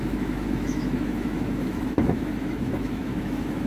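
A steady low mechanical rumble, like an engine idling, with a single sharp knock about two seconds in.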